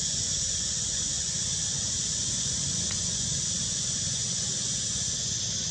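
Steady, high-pitched drone of cicadas in the forest canopy, unbroken throughout, over a low rumble, with a single faint click about three seconds in.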